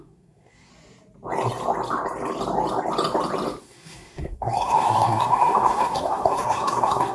Sound effects > Objects / House appliances
HMNMisc-Samsung Galaxy Smartphone Gargles, Various, Spit into Sink, After Brushing Teeth Nicholas Judy TDC
Gargling and spitting in the sink at the end.
gargle, human, Phone-recording, sink, spit, voice